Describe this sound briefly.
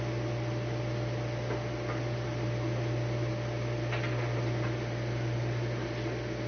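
Band saw ripping a long wooden strip, a bright high-pitched whine over the steady low hum of a dust collection system.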